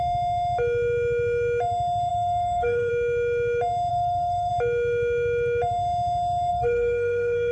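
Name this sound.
level crossing alarm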